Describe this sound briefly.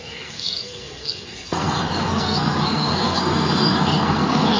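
Small birds chirping in a busy, overlapping chorus of short, high calls.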